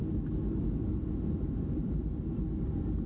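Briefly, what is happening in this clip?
Cabin noise inside a Boeing 737-300 climbing after takeoff: its CFM56-3 turbofan engines give a steady deep rumble, with a few faint steady tones above it.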